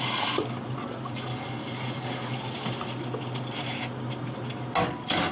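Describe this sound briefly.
Thick smoothie being poured and scraped out of a blender jar into plastic cups.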